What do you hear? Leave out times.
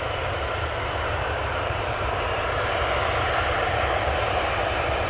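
Jet engines of a Boeing 737-800 airliner running: a steady rushing jet noise with whining tones that drift slowly up and down in pitch.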